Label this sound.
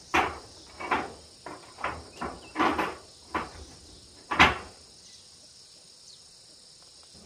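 power drill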